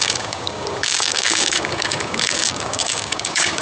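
Crackly scraping and sharp clicks of hands and pliers working a hook out of a largemouth bass's mouth, with the longest scratchy stretch about a second in.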